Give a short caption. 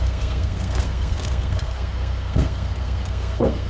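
Dry vines crackling and snapping as they are torn by hand off an old tractor.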